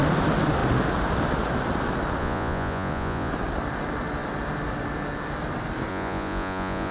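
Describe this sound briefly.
Bixler RC plane's electric motor and pusher propeller droning, its pitch rising and falling with the throttle, over loud wind rush on the plane's own camera.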